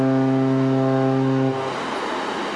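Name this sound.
ship horn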